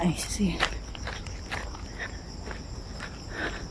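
Footsteps on a hiking trail: irregular scuffs and taps of a walker's shoes, opening with a brief vocal sound. A steady, high insect drone runs underneath.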